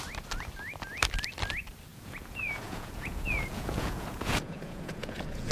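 A bird sings a quick run of about seven rising whistled notes, then two slower falling ones, over outdoor ambience. Footsteps of someone running on pavement tap along underneath, and a thump comes near the end.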